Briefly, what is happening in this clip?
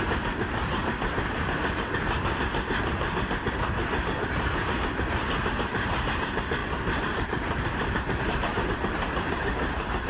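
Loaded coal wagons of a fast freight train rolling past close by: a loud steady rush with the wheels clattering over the rail joints.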